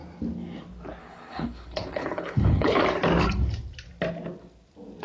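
Irregular muffled knocks and rustling of something being handled, loudest about halfway through.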